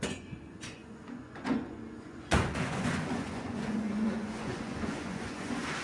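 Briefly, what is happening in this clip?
Grapple of a Sennebogen 821 electric material handler biting into a scrap-metal pile: a few sharp metal clanks.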